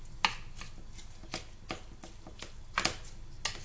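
Wooden spatula scraping and knocking against a frying pan as minced beef is stirred and broken up, in short strokes about three times a second.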